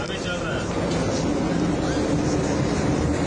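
Mobile crane's engine running and road noise heard inside the cab while driving. A steady drone firms up about halfway through as the noise grows slightly louder.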